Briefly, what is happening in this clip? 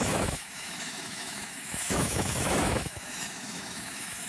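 Gas torch flame blasting into a ceramic crucible of silver and borax flux, a loud steady hiss.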